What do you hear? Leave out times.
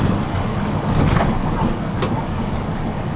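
Inside a moving city bus.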